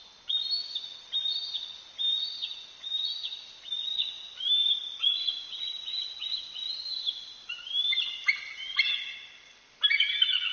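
Bald eagles calling: a long series of high, thin, piping notes, about two a second, that grow denser and overlap near the end.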